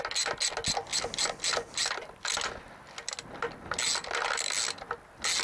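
Hand socket ratchet clicking in repeated short swings as a bolt, first started by hand, is run down.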